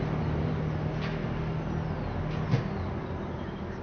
Fuzhong St 台南府中街 - A bird singing in a birdcage
A bird singing in a birdcage. 黑輪店旁鳥籠內小鳥鳴唱聲
Tainan City, Taiwan, 23 March 2014